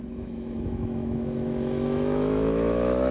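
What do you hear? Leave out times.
Yamaha R1 crossplane inline-four through its Akrapovic silencer, heard from the rider's seat as the bike is ridden hard. Revs climb, ease.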